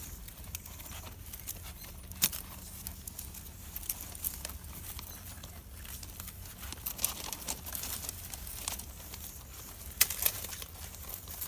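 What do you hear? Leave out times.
Scattered light clicks and scuffs of six-week-old Scottish terrier puppies' paws and claws moving on a concrete walkway and on loose gravel, over a faint low steady hum.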